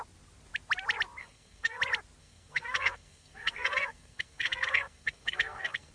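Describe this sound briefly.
Rain quail calling.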